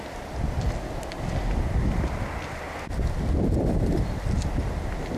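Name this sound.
wind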